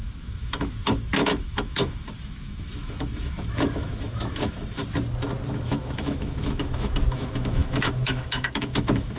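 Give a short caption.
Irregular metallic clicks and knocks from a hand tool working on a car's power window motor and regulator inside the open door shell.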